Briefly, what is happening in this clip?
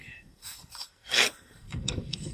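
Waterproof fabric flapping and snapping in the wind right beside the microphone, several sharp rustling snaps.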